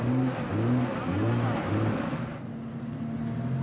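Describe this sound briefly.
Jeep Cherokee XJ engine revving hard while a mud tyre spins in loose dirt, throwing it against the wheel arch.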